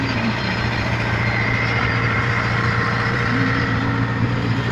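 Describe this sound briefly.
Diesel engines of a truck-mounted concrete pump and a concrete mixer truck running steadily at a constant, unchanging drone while concrete is pumped.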